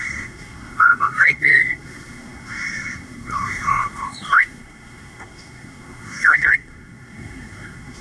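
Young pied butcherbird singing: short, loud rising whistled notes in three brief phrases, about one, three and a half and six and a half seconds in, with softer, rougher calls in between.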